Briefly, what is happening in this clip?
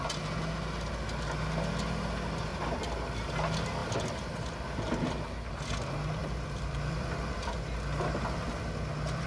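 Diesel engines of a 5-ton dump truck and a Komatsu D20P bulldozer running as the truck tips and empties its load of soil and stone.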